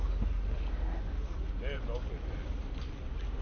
Tournai, Belgium - Sunday Flea Market
Tournai flea market on Sunday morning
Wallonie, België / Belgique / Belgien, 27 February 2022